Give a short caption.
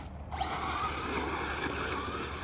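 RC car driven hard on bare dirt: its motor whines, rising and falling with the throttle, and its tyres churn the dirt.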